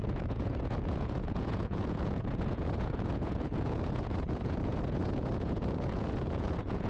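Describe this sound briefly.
Wind rushing over the microphone of a Honda Gold Wing motorcycle cruising at motorway speed, with a steady low rumble of engine and road noise beneath. The sound is loud and unchanging throughout.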